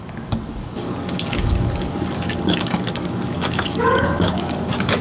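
A bunch of keys jangling and clicking in a front-door lock as the door is unlocked. A dog whines briefly behind the door near the end.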